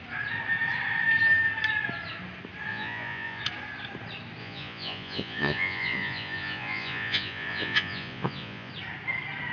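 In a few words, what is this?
rooster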